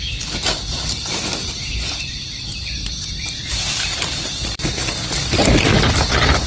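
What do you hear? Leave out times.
Irregular rustling and crackling of forest leaf litter and undergrowth handled while mushrooms are picked and cut with a knife, over a steady high insect drone.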